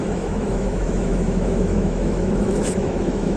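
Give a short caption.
Tram running along its track, heard from inside the car: a steady low rumble of wheels and running gear on the rails.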